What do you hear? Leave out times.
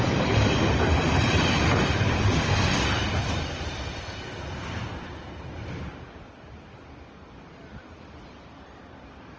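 Container wagons of a freight train rolling past over a level crossing, wheels rumbling and clattering over the rails.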